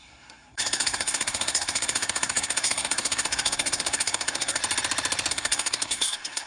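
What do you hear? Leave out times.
Jackhammer hammering into the top of a fieldstone chimney, breaking up the stones and mortar. It runs in three long spells with two short letups between them.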